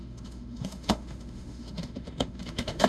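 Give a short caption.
A cardboard cookware box being handled and turned: scattered light taps and clicks of fingers and flaps on the cardboard.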